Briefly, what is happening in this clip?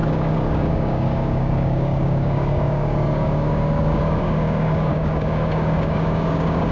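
Honda FourTrax Foreman ATV's single-cylinder engine running steadily under way on a dirt trail, mixed with wind and rattle.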